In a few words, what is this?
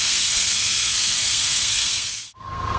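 tire deflating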